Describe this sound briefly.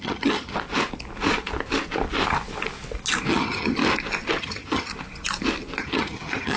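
Close-miked chewing of a mouthful of cream cake: rapid, wet mouth clicks and smacks that keep coming without a break.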